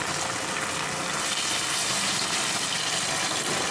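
Freshly ladled lentil fritter batter frying in hot groundnut oil in an iron kadai: a steady sizzle of bubbling oil, getting a little louder about one and a half seconds in.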